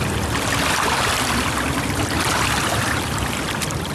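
Small waves lapping steadily at a pebbly shoreline, with a few faint clicks.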